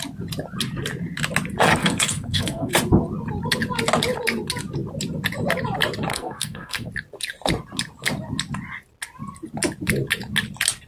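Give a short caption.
Cooked snail shells clicking and clinking against each other and the steel bowl as they are picked out one by one, with soft mouth sounds of eating in between.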